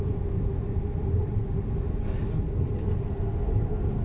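Electric Hyderabad Metro train running between stations, heard from inside the coach: a steady low rumble with a steady droning tone over it, a brief faint hiss about two seconds in and a small click a second later.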